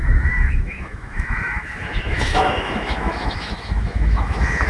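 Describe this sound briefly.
Crows cawing several times over a low rumble.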